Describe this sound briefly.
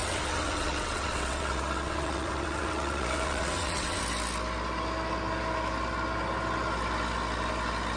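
IMT 558 tractor's diesel engine running steadily under load, driving a SIP SK 80 forage harvester as it chops maize into silage, with a dense hiss over the engine.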